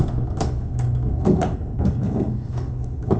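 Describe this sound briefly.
Poker chips and cash handled on a table: scattered light clicks and taps.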